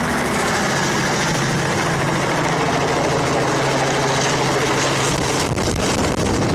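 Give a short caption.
Helicopter flying low overhead: its rotor and engine are loud and steady throughout, with a low hum underneath.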